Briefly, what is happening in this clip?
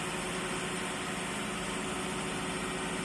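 JCB 540-170 telehandler's diesel engine running steadily while the hydraulic boom is raised and extended.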